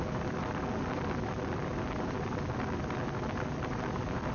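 Roxy table fan running at speed, a steady whir of its motor and blades with the fan's air buffeting the microphone. The jammed motor has been freed and the shaft now turns freely.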